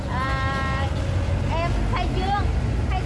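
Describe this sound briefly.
A high-pitched voice singing, with long held notes and gliding phrases, over a steady low rumble.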